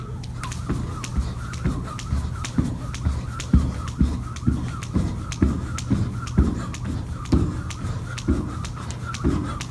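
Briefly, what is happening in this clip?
Jump rope in steady use by a jumper in a 30 lb weighted vest.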